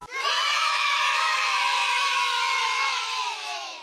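A group of children cheering together in one long held shout, gliding slightly down in pitch and fading out near the end.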